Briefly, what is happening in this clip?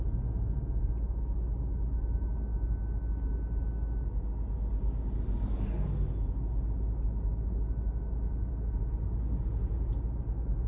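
Steady low rumble of a car driving along a road, engine and tyre noise together.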